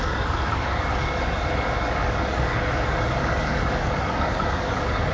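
Semi truck's diesel engine idling steadily, a constant low drone with street background noise.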